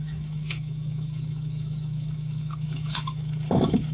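Kitchen handling sounds over a steady low hum: a few faint clicks, then one solid knock with a smaller one right after, a little past three and a half seconds in.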